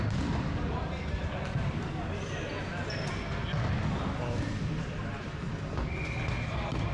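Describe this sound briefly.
Dodgeballs thudding irregularly off the court floor, players and netting during a dodgeball game, with short squeaks scattered among them.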